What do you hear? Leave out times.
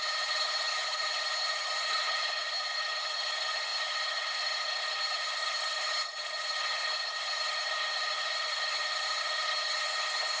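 Lathe running with a steady whine while a cutting tool scrapes into a spinning epoxy resin blank, making a hissing cutting noise.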